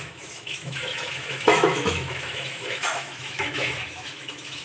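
Tap water running steadily into a stainless-steel kitchen sink as dishes are washed, with a louder clatter of utensils about one and a half seconds in.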